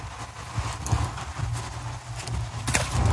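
Soft, irregular knocks of footsteps on grass and a phone being handled as it is carried, with a sharper click about two and a half seconds in, followed by a low rumble that rises toward the end.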